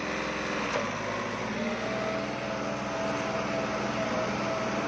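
New Holland 5620 Plus tractor's diesel engine running steadily under load while pulling a disc harrow through soil. The engine has been tuned for more horsepower. A steady high whine joins the engine sound about two seconds in.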